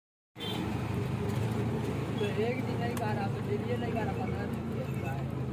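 Auto-rickshaw engine running steadily, heard from inside the cabin while it drives through street traffic; the sound cuts in abruptly under half a second in.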